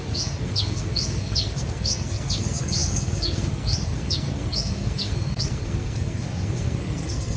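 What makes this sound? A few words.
bird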